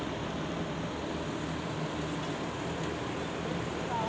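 Asphalt paver's diesel engine running steadily, a constant low drone.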